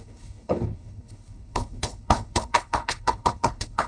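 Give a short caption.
Stone pestle pounding in a heavy stone mortar, crushing coriander root and pepper with salt: a few scattered knocks.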